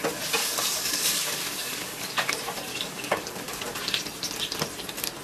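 Battered jackfruit fritters sizzling as they deep-fry in hot coconut oil in a saucepan, with a steady hiss and several sharp clicks as metal tongs and a slotted spoon turn and lift the pieces.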